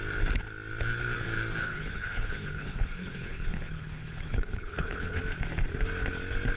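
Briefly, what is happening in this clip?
Four-wheeler (ATV) engine running under way, its pitch rising and falling with the throttle, with a few sharp knocks and rattles from the machine over the ground.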